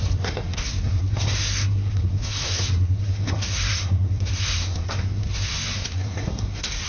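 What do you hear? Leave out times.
A broom sweeping a floor.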